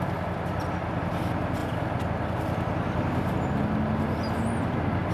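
Steady road-traffic noise with engines rumbling at idle, and a brief steadier engine note a little after the middle.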